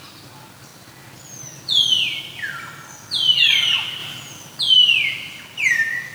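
A bird calling faintly: a quick series of about five high whistled notes, each sliding downward, starting about one and a half seconds in, over a faint steady outdoor hum.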